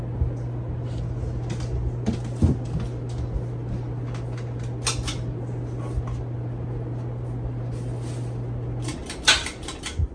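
Hunter 2nd Century Original ceiling fan motor running with a steady low hum and a few sharp clicks. The hum cuts off about nine seconds in, and a louder click follows just after.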